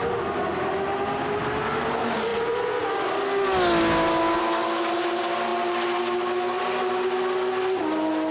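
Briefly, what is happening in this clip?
Porsche 992 GT3 RS flat-six on a fully straight-piped Soul exhaust, running steadily at low revs as the car rolls along.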